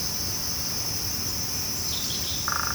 水上巷, Puli Township, Nantou County - In the bamboo forest
In the bamboo forest, Bird sounds, Traffic Sound
Zoom H2n MS+XY